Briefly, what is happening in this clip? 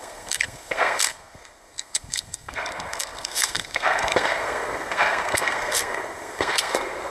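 Gunshots on a shooting stage.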